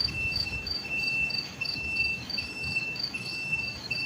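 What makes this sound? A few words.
cricket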